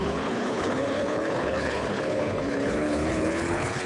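Two supercars accelerating hard side by side, their engines at high revs, the engine note climbing, dropping back at a gear change about three seconds in, and climbing again.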